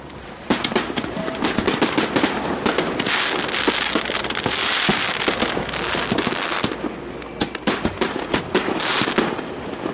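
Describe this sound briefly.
Fireworks display: aerial shells bursting in a dense run of bangs and crackling pops.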